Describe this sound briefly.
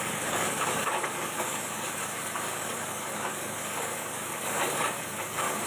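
A small 6.5 hp petrol engine runs steadily, driving a grass chopper on a feed-processing machine.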